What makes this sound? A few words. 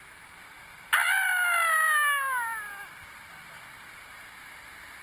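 human voice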